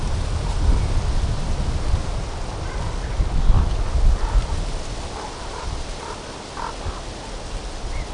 ravens patrolling the area near city garbage dump site, great reverbs despite strong wind, one of the tress rattles forcefully as wind gains strength
Polska, European Union, April 2013